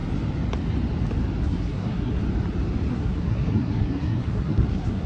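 Steady low rushing noise of water pouring over Horseshoe Falls, with wind on the microphone.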